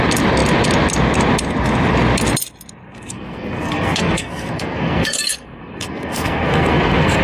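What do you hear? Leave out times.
Scattered metal clicks, clinks and knocks from handling a removed wiper motor and linkage assembly and its loose screws, over a steady rushing background noise.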